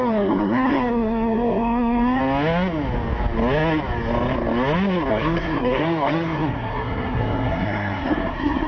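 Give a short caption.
2003 Suzuki RM125's single-cylinder two-stroke engine revving hard under riding. Its pitch climbs and drops back many times as the throttle and gears are worked.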